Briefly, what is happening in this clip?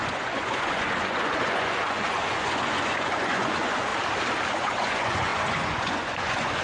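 Wind buffeting the microphone over the wash of small waves on a shallow sandy shore: a steady rushing noise that swells and eases.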